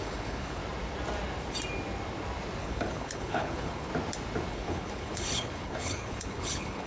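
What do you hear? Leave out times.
Kitchen scissors snipping through the shell of a raw mantis shrimp.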